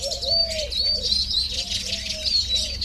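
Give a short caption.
Small songbirds chirping and twittering continuously in quick, high notes.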